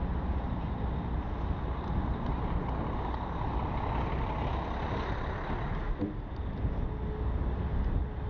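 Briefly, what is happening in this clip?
Manhattan street traffic heard from a bicycle: a steady low rumble of engines and vehicles.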